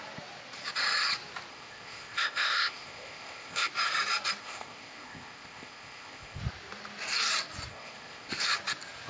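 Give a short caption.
Potato being peeled and cut against the fixed curved blade of a boti, a string of short, irregular scraping strokes with brief pauses between them.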